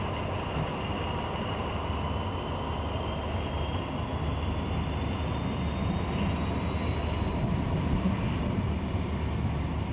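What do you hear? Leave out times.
A pair of diesel locomotives hauling passenger coaches slowly out of a station. The engines rumble low and steady, while a high whine climbs slowly in pitch as the train gathers speed.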